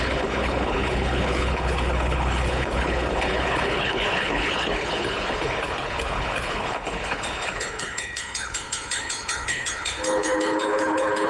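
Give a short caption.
General Electric 80-ton diesel switcher and its coaches passing close by, the diesel engine running and the wheels rolling on the rails.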